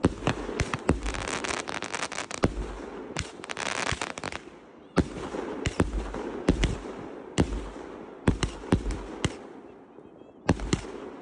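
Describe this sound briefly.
Fireworks barrage fired close by.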